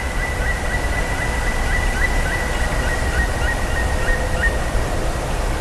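Black woodpecker calling a long even series of short notes, about four a second, that stops about four and a half seconds in. The calls sit over a loud, steady rush of noise.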